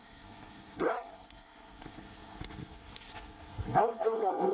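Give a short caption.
Dog barking.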